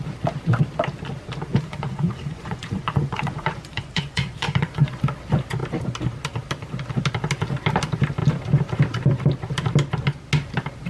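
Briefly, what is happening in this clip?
Wooden chopsticks whisking runny tempura batter in a bowl, clicking fast against the bowl's sides in two spells with a short pause between them, as more flour is beaten in.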